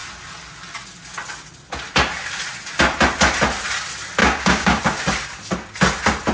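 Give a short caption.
Soupy wet concrete mix being tipped out of a plastic five-gallon bucket.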